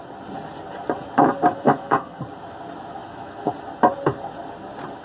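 A tarot deck being shuffled by hand: soft taps and slaps of the cards in a few short clusters, with a brief rustle of cards near the end.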